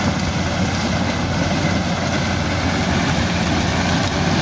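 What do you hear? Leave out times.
Heavy diesel engine of farm harvesting machinery running steadily under load.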